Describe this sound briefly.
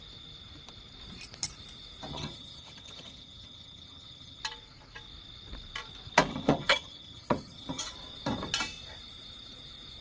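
Crickets trilling steadily in the night.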